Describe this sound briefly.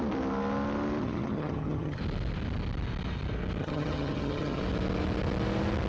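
Motorcycle engine pulling hard under acceleration.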